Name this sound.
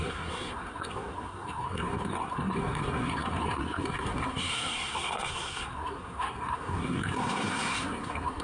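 scuba bubbles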